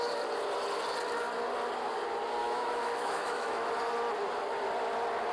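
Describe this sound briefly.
A pack of V8 Supercars, several 5-litre V8 racing engines at once at high revs, loud and steady.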